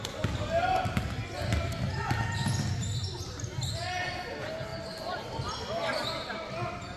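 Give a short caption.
A basketball bouncing and dribbling on a hardwood gym floor during play, with scattered knocks, under indistinct shouts and chatter from players and spectators, all echoing in a large gymnasium.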